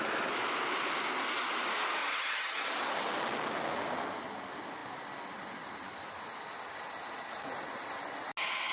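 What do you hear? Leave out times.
Carrier flight-deck noise: a steady rushing din of jet engines and wind that shifts in character at each of several cuts.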